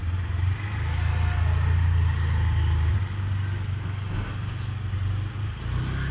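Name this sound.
car engine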